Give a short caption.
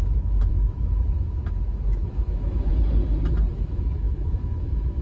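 Steady low rumble of a car's engine and tyres on the road, heard from inside the cabin.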